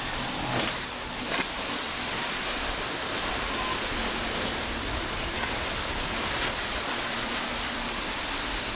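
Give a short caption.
Steady rush of breaking surf and boat wake spray, with the low drone of outboard engines running at speed underneath.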